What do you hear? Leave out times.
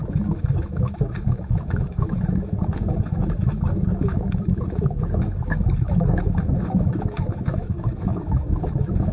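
Underwater ambient noise: a low, rough rumble with crackle.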